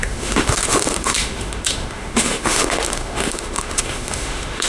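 Garrett Popcorn paper bag crinkling and rustling in the hands, with irregular sharp crackles as popcorn is taken from it.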